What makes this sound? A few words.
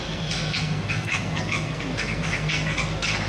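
birds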